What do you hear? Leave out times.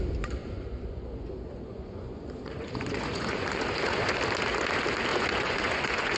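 Badminton rackets striking a shuttlecock in a rally.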